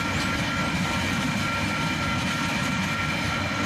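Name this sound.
freight train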